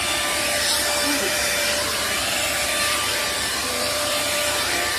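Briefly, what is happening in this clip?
Electric hot air brush blowing steadily, a continuous rush of air over a constant high motor whine, as it is drawn through long hair.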